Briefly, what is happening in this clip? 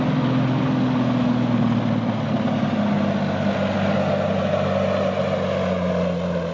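Diesel semi truck engines working at full power under heavy load while pulling a weight-transfer sled, with a slowly wavering engine note and a high whine. First a Kenworth pulls.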